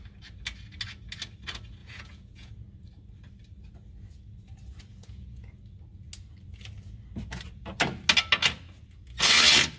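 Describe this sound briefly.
Small metal clicks and rattles of hardware as a 14 mm nut is threaded onto a UTV sway bar end link.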